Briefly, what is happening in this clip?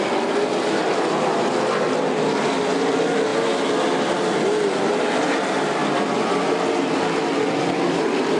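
A field of late model stock cars racing around the oval, their V8 engines a loud, continuous drone whose pitch wavers slightly as the cars circle the track.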